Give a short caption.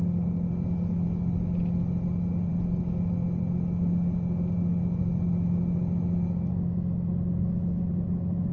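JR Hokkaido KiHa 40 diesel railcar's engine idling steadily, a constant low hum.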